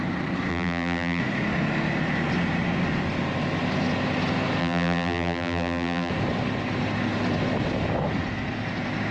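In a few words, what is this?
snowmobile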